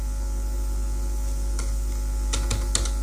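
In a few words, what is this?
computer keyboard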